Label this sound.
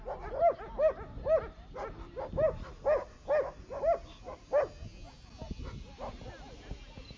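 dog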